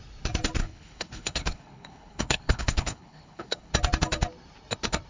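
Hammer blows on a half-inch steel plate, driving a front wheel bearing's inner seal into a steering knuckle through the old bearing's outer race. The blows come in quick bursts of several strikes with short pauses between, and the plate rings briefly after them.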